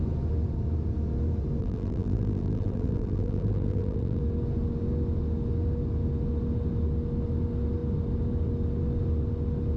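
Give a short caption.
Audi R8 twin-turbo V10 heard from inside the cabin, cruising flat out at about 220 km/h: a steady, unchanging engine drone over a heavy low rumble of road and wind noise.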